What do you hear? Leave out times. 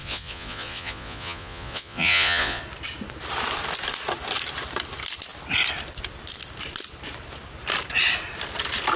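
Dry twigs and sticks snapping and rustling as they are broken and stacked onto smoking kindling, with irregular sharp crackles and pops as the small campfire catches alight.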